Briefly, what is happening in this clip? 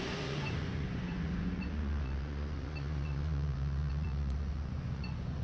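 Traffic running on a wide road.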